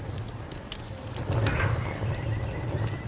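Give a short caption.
Wood campfire crackling, with irregular sharp pops scattered throughout, over a steady low rushing noise.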